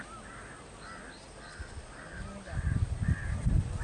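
Crows cawing off-screen, a run of short caws about two a second. In the second half, louder low rumbling thumps come in under them.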